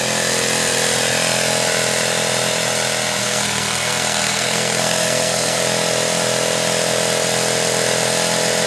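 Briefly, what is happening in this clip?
Small boat engine running steadily, driving an improvised water pump.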